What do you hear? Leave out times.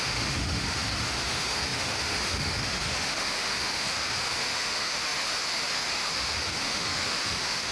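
Heavy tropical rain pouring steadily, with low rumbles swelling a few times.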